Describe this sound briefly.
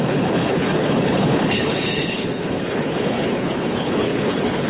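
Freight train cars, mostly tank cars and a covered hopper, rolling past with a steady rumble and clatter of wheels on rail.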